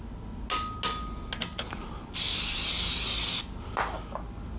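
Two sharp metallic clicks about a third of a second apart, one leaving a brief ring, from a torque wrench on the flywheel bolts being brought to 66 foot-pounds. Then an aerosol spray can gives one steady hiss of just over a second, followed by a single knock.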